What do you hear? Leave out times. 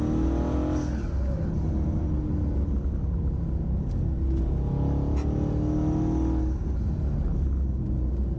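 Twin-turbo 5.8-litre V8 (an enlarged M156) of a GAD-built Mercedes E63 AMG coupe under way.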